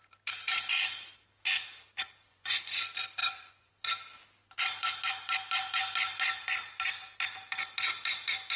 erkrath, neandertal, altes museum, steinzeitwerkstatt - steinzeitwerkstatt - schiefer und feuerstein
klänge in der steinzeitwerkstatt des museums neandertal - hier: beschriftung von schiefer mit feuerstein
soundmap nrw: social ambiences/ listen to the people - in & outdoor nearfield recordings, listen to the people